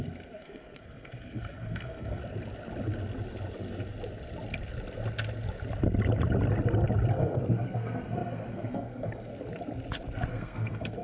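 Underwater sound picked up by a diver's camera: a low rumbling gurgle of water with scattered faint clicks. It grows louder for a few seconds about halfway through.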